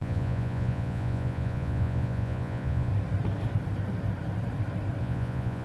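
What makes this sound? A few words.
frying pan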